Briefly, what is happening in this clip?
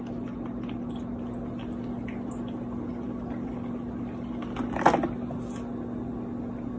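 Drinking from a plastic water bottle: small sips and swallows.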